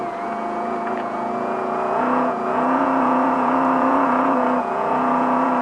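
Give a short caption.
Trophy truck's race engine heard from inside the cab while driving off-road at speed.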